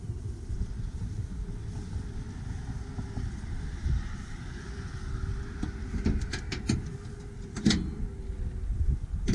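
Wind rumbling on the microphone, then a quick run of metallic clicks and two louder clunks about a second and a half apart as the hood latch of a 1969 Chevrolet pickup is released and the hood is raised.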